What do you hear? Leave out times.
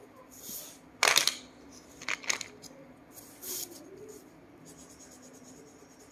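Wax crayons clicking as they are put down and picked up.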